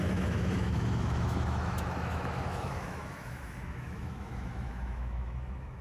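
Car engine and road noise heard from inside the cabin: a steady low hum that fades gradually.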